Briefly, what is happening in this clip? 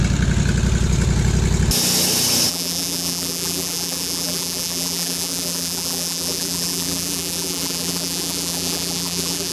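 Green Monster Wide portable bandsaw mill running steadily: its engine's hum under a bright hiss.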